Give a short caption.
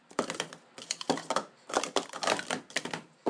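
Plastic sport-stacking cups clacking rapidly against each other and the mat as they are stacked up into pyramids and swept back down. A flurry of clacks comes first.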